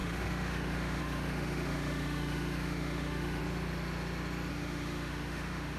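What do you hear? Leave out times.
Cub Cadet 3X 30 HD snow blower engine running steadily under load while clearing and throwing snow.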